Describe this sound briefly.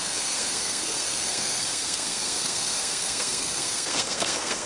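Small twig campfire burning with a steady hiss.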